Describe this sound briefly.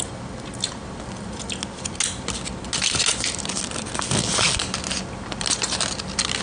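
Aluminium foil wrapper crinkling and a small plastic toy capsule being handled and opened, in irregular bursts of crackling rustles and clicks.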